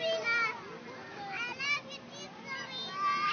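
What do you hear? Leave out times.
Young children's high-pitched voices, calling out and chattering in several short bursts with sliding pitch.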